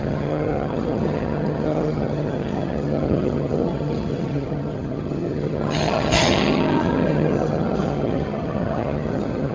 berlin, urban hospital - cafeteria
berlin, urban-hospital (urbankrankenhaus), cafeteria, just a few people
Berlin, Germany, January 2010